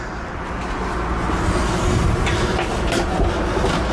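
A steady low rumbling noise swells over the first second and a half and then holds. A few light knocks come about two to three seconds in as the caravan's dinette table is handled.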